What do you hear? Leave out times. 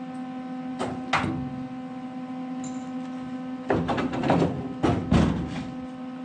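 A steady electrical hum runs underneath scattered knocks and clanks of metal being handled in a workshop.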